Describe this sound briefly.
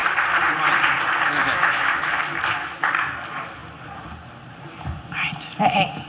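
Audience applauding.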